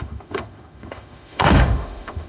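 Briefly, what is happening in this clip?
Plastic knocks and clunks as a MaxxAir Deluxe roof fan housing is set down into its mounting flange on a van roof.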